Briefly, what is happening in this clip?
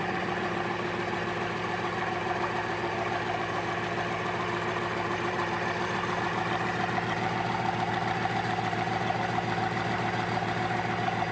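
Bugatti Vision GT's quad-turbo W16 engine idling steadily through its four exhaust tips, a loud, even burble with no revving.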